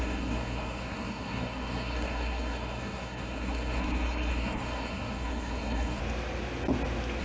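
Steady low room hum, then a single sharp knock about six and a half seconds in as a plastic paint squeeze bottle is set down on a cardboard board.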